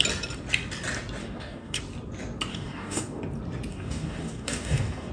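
Close-up eating sounds of a seafood boil: boiled shrimp being peeled by hand and chewed, a scatter of small wet clicks and crackles.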